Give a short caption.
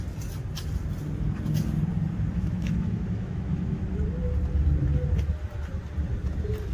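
Steady low rumble of urban outdoor background noise with a faint steady hum, broken by a few light clicks and taps.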